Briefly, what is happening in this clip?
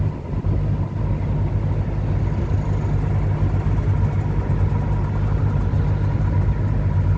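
Wellboat diesel engines running with a steady low rumble and a faint steady hum above it.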